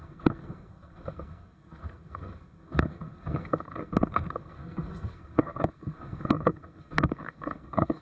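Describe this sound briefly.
Bic 135-litre windsurf board planing over choppy water, its hull slapping the chop in irregular sharp knocks over a steady rush of water and wind.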